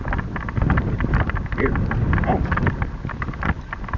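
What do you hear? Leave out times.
Wind buffeting the microphone on a horse moving at a fast gait, over many irregular sharp knocks and clicks from its hoofbeats and tack.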